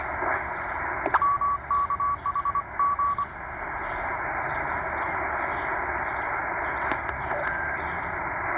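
Tecsun H-501x shortwave receiver in upper sideband hissing as it is tuned down through the 20-metre band. About a second in, a Morse code (CW) signal is keyed for about two seconds as a string of beeps, then only the band hiss remains. Birds chirp faintly in the background.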